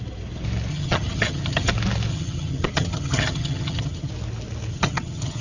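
A car tyre slowly rolls onto and crushes a ball wrapped in coloured rubber bands, over a low steady engine rumble. Several sharp snaps and cracks come as the bands break and the ball splits open under the wheel, spilling its red liquid.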